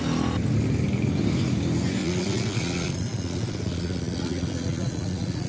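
Busy street-market noise: people talking and a motorcycle engine running, with a steady background hubbub.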